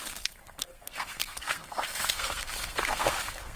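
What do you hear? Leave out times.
Rubber boots sloshing and splashing through shallow muddy water in irregular wading steps.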